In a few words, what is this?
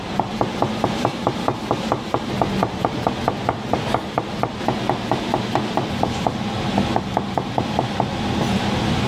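knocking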